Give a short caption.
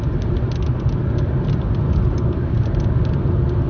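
Steady road and tyre rumble heard inside a moving car's cabin, with faint scattered light ticks over it.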